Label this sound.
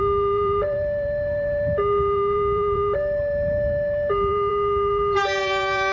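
level crossing alarm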